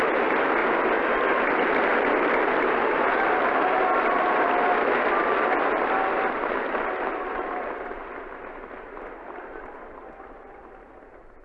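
Theatre audience applauding on a 1933 live recording, the clapping dying away over the last few seconds.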